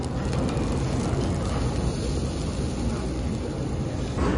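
Pork galbi sizzling over hardwood charcoal on a tabletop wire grill: a steady crackling hiss that gets louder about four and a half seconds in.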